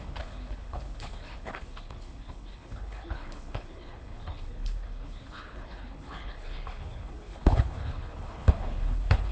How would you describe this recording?
mittags auf dem innenhof, fussballspielende kinder, geschirrklappern und gespräche der gastronomiegäste, kleinkinder an den spielgeräten, soundmap nrw: topographic field recordings, social ambiences